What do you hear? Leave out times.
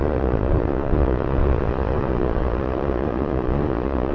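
Water pouring steadily over a low concrete dam weir, a continuous rushing noise.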